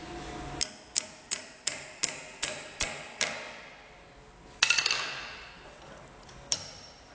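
Small ball-peen hammer tapping steel wedges driven between a Jacobs drill chuck and its Morse taper arbor, to force the stuck arbor out of the chuck. It gives eight quick ringing metal taps at about three a second, then a louder clattering metallic clank about five seconds in and one more tap near the end.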